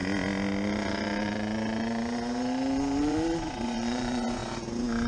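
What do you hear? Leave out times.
Motorcycle engine pulling up through the gears: its pitch climbs and falls back several times, holding level in between, most likely the rider's own Yamaha dirt bike.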